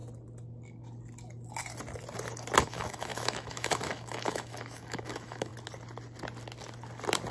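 Foil potato-chip bag crinkling and crackling as a hand reaches in and rummages for chips, starting about one and a half seconds in after a quieter stretch of faint chewing.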